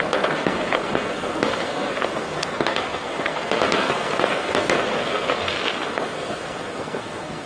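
Distant fireworks display at Taipei 101: a continuous crackling rumble with many irregular sharp bangs, thinning out and fading over the last two seconds.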